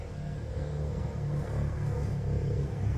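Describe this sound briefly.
Steady engine hum under outdoor background noise.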